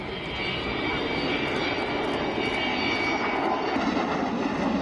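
Avro Vulcan bomber XH558 flying past on its four Rolls-Royce Olympus turbojets: continuous loud jet noise with steady high whistling tones above it.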